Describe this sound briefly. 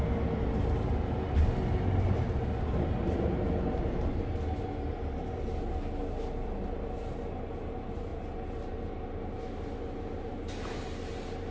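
Mercedes-Benz Citaro 2G articulated bus's diesel engine idling at a stop, a steady low drone with a few short clicks and hisses.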